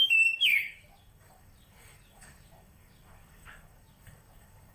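Female Oriental magpie-robin (kacer poci) giving a short, loud phrase of clear whistled notes, each a step lower than the last, which ends about half a second in. After that only faint, scattered chirps remain.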